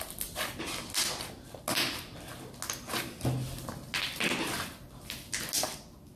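A large mass of slime being squeezed and kneaded by hand, with irregular wet squelches and sharp little pops and clicks as it is pressed and folded.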